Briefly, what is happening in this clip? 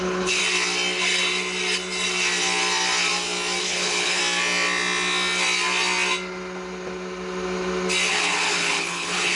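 Bench-mounted woodworking machine starting up and running with a steady hum while small pieces of timber are fed through it to cut grooves.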